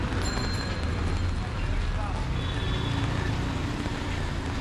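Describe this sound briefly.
Busy street ambience: a steady traffic rumble, passers-by talking, and short vehicle horn beeps several times.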